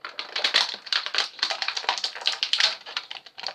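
Clear plastic action-figure packaging crinkling and crackling as it is handled and pulled open: a rapid, irregular run of crackles starting a moment in.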